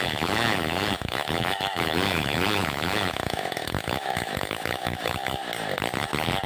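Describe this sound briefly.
Two-stroke chainsaw running at high revs while ripping a felled madang log lengthwise into beams. The engine pitch wavers slightly as the bar cuts, without a break.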